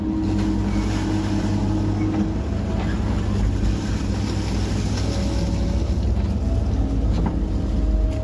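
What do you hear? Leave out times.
Kobelco SK135SR excavator running steadily, heard from inside the cab as it digs and swings, with tones that step up and down in pitch.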